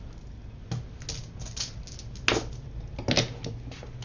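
A handheld spray bottle spritzed in several short hissing puffs over rune dice on a table, mixed with light clicks of the small pieces being handled.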